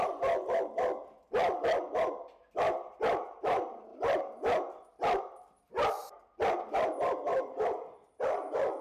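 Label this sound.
dog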